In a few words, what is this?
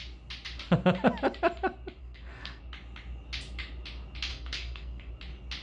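clacker balls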